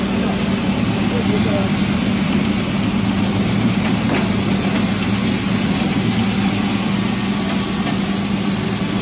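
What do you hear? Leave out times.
Broken-wheat (dalia) machine with its shaking sieve running steadily.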